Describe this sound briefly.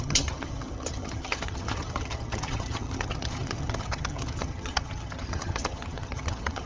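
Town street ambience: a low steady rumble with many scattered, irregular taps and clicks.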